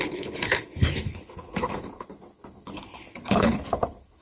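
Stiff clear plastic packaging and a plastic figure being handled: a run of irregular clicks, taps and crinkles as the cover is moved aside and the figure on its base is lifted out.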